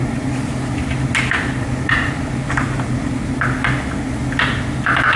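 TOFU HHKB mechanical keyboard with lubed Zealios v2 65g tactile switches, its case dampened with foam and tape: a few separate key clicks, then a quick run of typing near the end, the loudest part.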